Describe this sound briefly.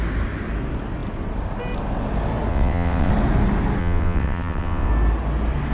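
Road traffic noise heard from a car in a moving convoy.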